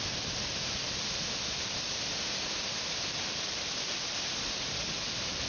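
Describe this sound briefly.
Whitewater rapids: a steady, loud rush of churning river water breaking over a standing wave.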